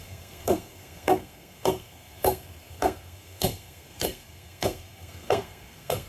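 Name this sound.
wood chopping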